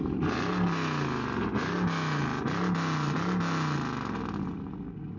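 Dodge Charger's engine revved over and over in quick blips, about one a second, the pitch rising and falling each time. After a sudden change near the end, a car engine runs at a lower, steadier note with small revs.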